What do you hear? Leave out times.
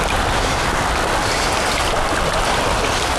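River water flowing and lapping, with scattered light splashes and a steady low rumble of breeze on the microphone.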